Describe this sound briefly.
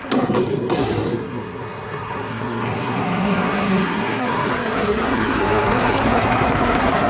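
A McNeilus garbage truck's engine revs up and holds a steady raised speed, with a steady whine over it, while the truck's hydraulics work.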